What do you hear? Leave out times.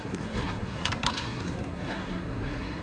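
Sea surf breaking on rocks and wind buffeting the microphone in a steady rush.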